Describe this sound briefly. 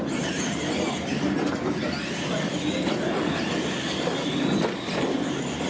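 R/C monster trucks racing on a concrete floor: a high motor and gear whine that rises and falls again and again as they are throttled.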